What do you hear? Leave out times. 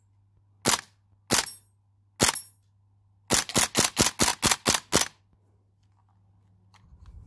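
CO2-powered airsoft M1A1 carbine firing: nine single sharp cracks at uneven intervals.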